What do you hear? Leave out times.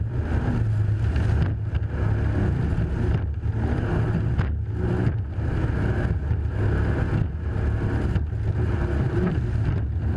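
Offshore racing powerboat under way at speed.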